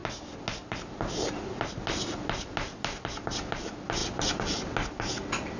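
Chalk writing on a chalkboard: an irregular run of sharp taps and short scrapes, several a second, as the strokes of Chinese characters are drawn.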